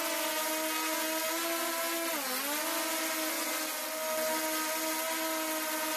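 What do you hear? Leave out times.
DJI Mavic 2 Pro quadcopter's motors and propellers giving a steady high buzzing whine, heard up close from a camera mounted on the drone.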